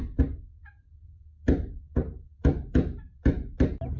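A guinea fowl pecking at a door: about eight sharp knocks, mostly in quick pairs. The owner takes the knocking as a sign the birds are hungry and want to be fed.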